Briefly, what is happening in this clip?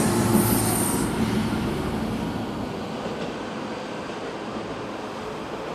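An electric multiple-unit train pulling out of the station: the motor whine rises in pitch as it accelerates over a rumble of wheels on the track. The sound grows louder.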